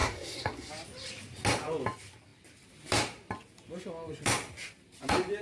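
Butcher's knife chopping goat meat on a wooden log chopping block: about six sharp, irregularly spaced chops, with faint voices between them.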